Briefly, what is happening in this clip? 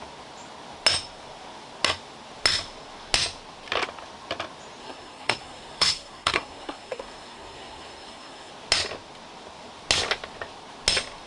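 Hand hammer striking a rod-handled punch held against a red-hot iron shovel blade on a stone anvil: sharp metallic blows with a short ring, coming in runs with brief pauses.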